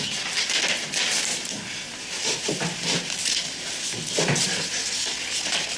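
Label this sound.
cloth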